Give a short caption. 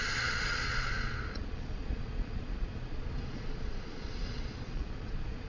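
A woman breathing slowly and deeply.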